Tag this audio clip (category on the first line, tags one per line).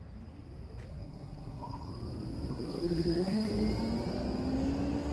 Soundscapes > Urban
streetcar
transport
tram